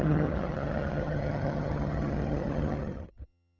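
John Deere 8410 tractor's six-cylinder diesel engine idling steadily, fading out and cutting to silence a little after three seconds in.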